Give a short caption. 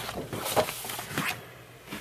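Vinyl LP and its paper sleeve being handled.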